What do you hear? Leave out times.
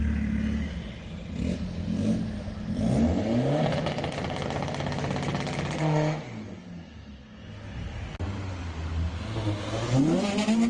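Cars driving past on a street, with engines revving up and easing off several times and a steady low engine drone in between.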